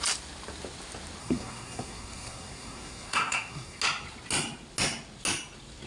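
Sharp knocks, a single one or two at first, then a steady run of about six, roughly two a second, starting about three and a half seconds in.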